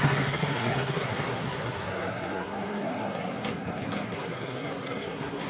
Police Colony, Sector, Rama Krishna Puram, New Delhi, Delhi, India - 05 Horny TukTuk
Recording from inside a TukTuk - regular ride on a busy street.
Zoom H2n + Soundman OKM
20 January 2016, ~13:00